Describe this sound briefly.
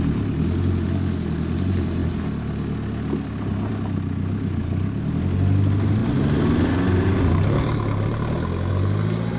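Toyota Hilux's 3-litre 1KD turbo-diesel engine running at low speed, its revs rising and falling as the vehicle crawls over rough ground off-road.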